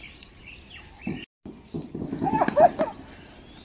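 Animal calls: a short cry a little over a second in, then a louder run of short cries between about two and three seconds in.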